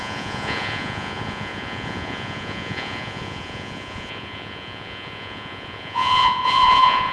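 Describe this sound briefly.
Train running along the track, its noise slowly fading.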